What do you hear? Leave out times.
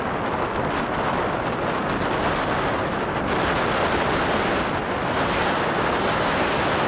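Steady rushing rumble of a moving vehicle heard from on board, with wind buffeting the microphone.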